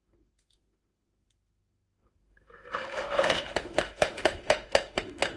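Ice in a stainless-steel cocktail shaker tin clinking against a Hawthorne strainer as the last of a shaken drink is strained out, a rapid run of sharp clicks, about four a second, over a soft pouring hiss. It starts about two and a half seconds in.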